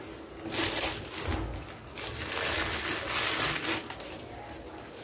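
Rustling and crinkling of mint leaves and paper towel as hands settle the leaves into a plastic container. There is a short burst about a second in and a longer stretch from about two and a half to nearly four seconds.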